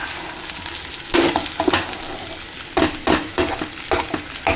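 Metal spatula stirring and pressing mashed potato stuffing in an oiled frying pan, knocking and scraping against the pan several times, the loudest knock about one and a half seconds in, over a faint sizzle of the filling still cooking.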